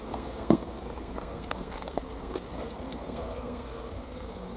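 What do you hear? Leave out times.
Mesh fish trap shaken out over a metal bucket: the netting rustles and a few sharp taps and knocks sound as small fish drop into the bucket and flap.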